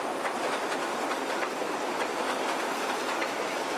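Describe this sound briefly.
Diesel-hauled passenger train crossing a steel truss bridge on a curve, its wheels clattering over the rail joints.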